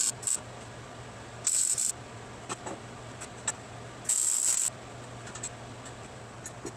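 Wire-feed welder laying tack welds on steel tubing: three quick crackling bursts, then two longer ones of about half a second each. A steady low hum runs underneath.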